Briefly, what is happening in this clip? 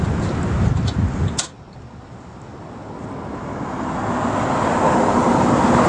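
Outdoor sound around a kerosene-fired Stirling engine fan running.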